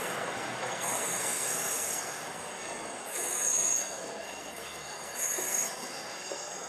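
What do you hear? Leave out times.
Class 221 Super Voyager diesel-electric multiple unit pulling away and passing close, its diesel engines running under power. A high whine climbs in pitch as the train gathers speed.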